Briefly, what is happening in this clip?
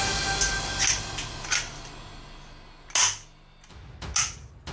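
Black plastic toy pistol fired over and over: a few separate sharp snaps.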